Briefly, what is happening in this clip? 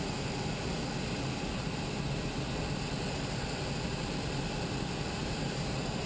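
Steady rush of air over the canopy of an ASH 25 sailplane on aerotow.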